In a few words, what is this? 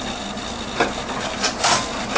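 handling noise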